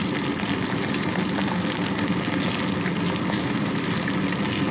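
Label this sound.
deep frying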